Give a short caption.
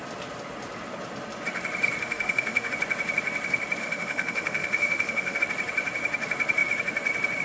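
Milling machine spindle starting up and running a boring head.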